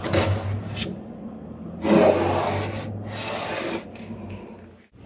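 A cloth rag rubbing and wiping the bare plywood inside of a kitchen drawer, in a few hissing strokes. The two longest and loudest come a little past the middle.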